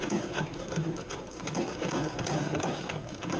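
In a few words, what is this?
ratchet wrench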